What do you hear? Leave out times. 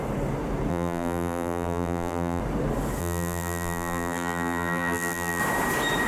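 Merseyrail Class 777 electric multiple unit running into the platform and slowing to a stand, over a steady rumble.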